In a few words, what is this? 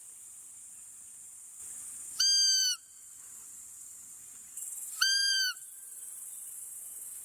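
deer call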